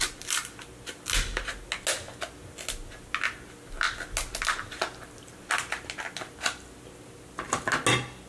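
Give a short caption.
Crab scissors snipping and cracking through the shell of a cooked king crab leg: a run of irregular sharp crunches and snips, some in quick clusters.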